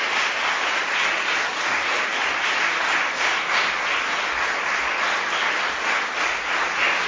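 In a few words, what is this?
applause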